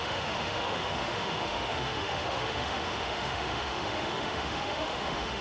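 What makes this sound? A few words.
freight train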